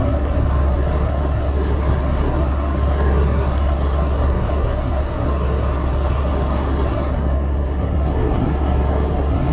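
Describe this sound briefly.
Motor scooter engine running at a steady cruise, with wind and tyre noise over a paving-block road.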